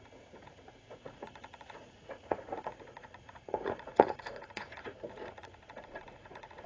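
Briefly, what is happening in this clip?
Crabs moving about inside a wire crab pot, heard underwater: their shells and legs tick and scrape against the wire mesh and bait box in irregular clicks.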